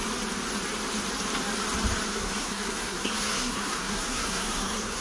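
Honeybees humming steadily around an opened hive and on a lifted brood frame; a low, even buzz.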